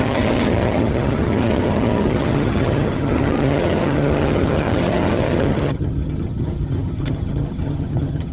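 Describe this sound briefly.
Super Late Model dirt car's V8 engine heard from inside the car, running hard with its pitch rising and falling as the throttle opens and closes.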